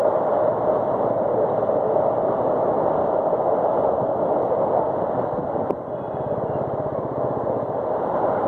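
Steady, loud noise of heavy rain on a flooded street, with traffic driving through the standing water. About five and a half seconds in there is a small click, and after it the noise is a little quieter.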